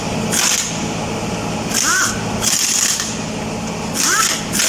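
Pneumatic impact wrench running in five short bursts on bolts at the top of a V8 engine, several bursts starting with a quick rising whine as the air motor spins up.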